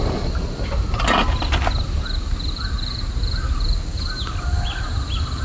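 Outdoor garden ambience: an insect chirps in short pulsed bursts two or three times a second while birds call now and then, over a steady low rumble. A short clatter stands out about one and a half seconds in.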